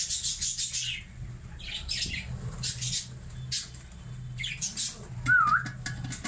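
Budgerigars chattering in a breeding colony: rapid scratchy chirps that come in bursts, with a short whistled note about five and a half seconds in and a run of light clicks near the end.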